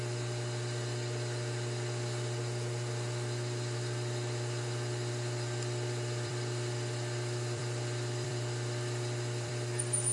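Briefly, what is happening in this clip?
Metal lathe running at its slowest speed, about 70 RPM, with a steady motor and gear hum while a chambering reamer cuts a .308 Winchester chamber in a rifle barrel.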